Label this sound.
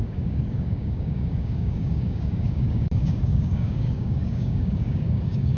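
wind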